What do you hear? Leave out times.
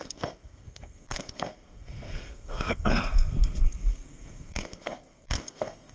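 Semi-automatic pistol fired at close range, about three dozen shots in strings with short pauses, many in quick pairs.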